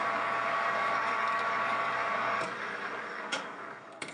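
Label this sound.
metal lathe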